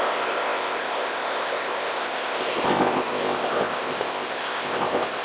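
Water splashing and sloshing as a hooked skygazer fights at the surface beside a concrete bank, heard as a steady rushing noise that swells a little about two and a half seconds in.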